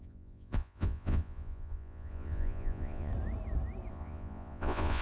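Fireworks display: three sharp shell bursts about a second in, a warbling whistle in the middle, then near the end a loud, sustained rush of bursts as the sky fills with glittering stars.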